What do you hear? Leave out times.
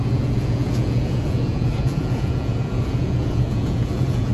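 Steady low rumble and hum of a grocery store's produce aisle.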